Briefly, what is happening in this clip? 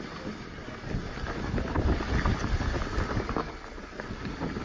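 Mountain bike descending a dirt and gravel trail at speed: tyres rumbling and crunching over the ground, with knocks and rattles over bumps and wind buffeting the microphone.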